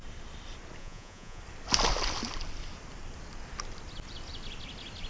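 A pike striking a topwater frog lure at the surface, a short splash about two seconds in, followed by a sharp click and faint rapid ticking.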